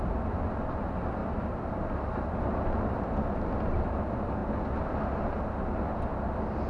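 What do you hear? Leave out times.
Scania K124 360 coach's inline-six diesel running steadily at highway cruising speed, heard from inside the driver's cab. An even drone of engine and tyre noise, with no sudden sounds.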